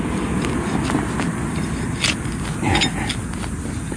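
Small hand digging tool cutting a plug through grass turf and roots: a steady low scraping and rustling, with a few sharp clicks.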